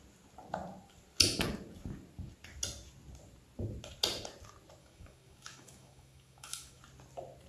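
Hand utensil stirring and folding thick lemon custard into whipped cream in a mixing bowl: soft scraping and squelching of the cream, with a few sharp knocks of the utensil against the bowl's side about every second and a half.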